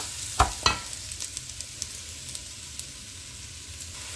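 Raw rice frying in spiced oil and sauce in a non-stick pan, sizzling steadily while a wooden spoon stirs it. The rice is toasting dry, before any water is added. The spoon knocks against the pan a few times in the first second, loudest twice close together.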